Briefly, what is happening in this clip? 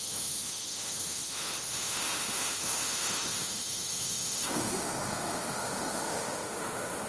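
Oxyacetylene welding torch flame hissing steadily as it heats thin steel plate to tack-weld a butt joint, with a few sharp clicks.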